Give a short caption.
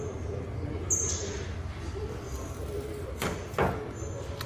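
Masking tape being peeled off a truck cab's painted panel.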